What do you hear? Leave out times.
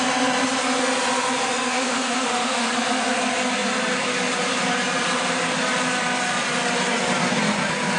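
A pack of racing karts' small two-stroke engines running together at high revs, many engine notes overlapping in a continuous drone whose pitches drift up and down as the karts go through the corners.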